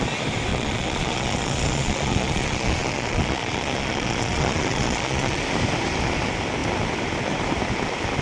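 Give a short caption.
Heavy rain falling steadily on a wet road, with runoff water running along the gutter.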